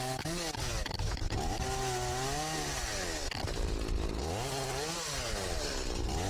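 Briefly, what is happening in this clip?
Stihl MS 180 two-stroke chainsaw revving up and down over and over as it cuts through willow branches.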